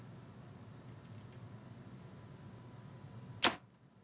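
An Elite compound bow shot once, about three and a half seconds in: a single sharp, loud report as the string is released and the arrow is driven through a paper-tuning sheet. It is a paper-tuning test shot to check arrow flight after a quarter-turn adjustment of the limb pockets.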